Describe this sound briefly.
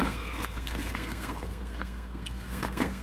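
Rustling of hands working damp groundbait of millet and sunflower cake in a fabric bucket, along with the rustle of a canvas shoulder bag being handled.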